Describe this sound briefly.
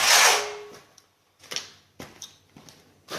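Hand crosscut saw with pegtooth-pattern teeth bucking a log, rasping through the wood with steady back-and-forth strokes.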